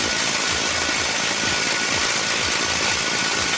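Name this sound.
impact wrench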